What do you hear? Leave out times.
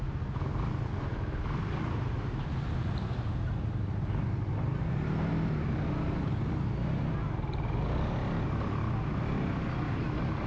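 Suzuki Raider 150 Fi single-cylinder motorcycle engine running with a steady low rumble.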